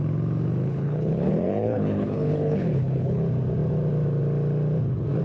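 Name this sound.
motorcycle engine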